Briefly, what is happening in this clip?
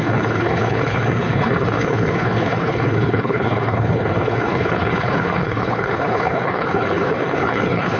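Sikorsky S-64 Air-Crane firefighting helicopter's turbines and rotor running loud and steady, with a thin high turbine whine over the roar.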